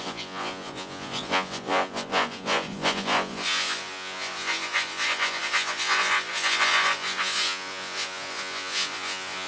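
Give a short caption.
A metal putty knife spreading and scraping wood filler across a plywood door, in quick repeated scratchy strokes.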